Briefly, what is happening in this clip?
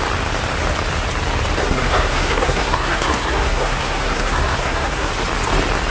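Steady rain falling on a wet street and spattering into puddles of standing water.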